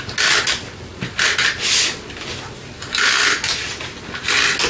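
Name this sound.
tape runner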